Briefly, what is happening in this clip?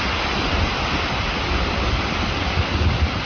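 Tall waterfall making a steady rushing noise of falling water, with wind buffeting the microphone in irregular low rumbles.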